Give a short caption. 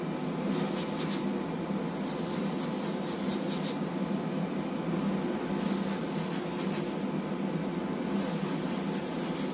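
Airbrush spraying paint in repeated short hissing bursts.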